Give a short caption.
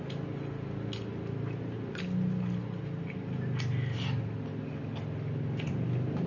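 A person eating rice and shrimp by hand: chewing with many short, sharp lip and tongue smacks.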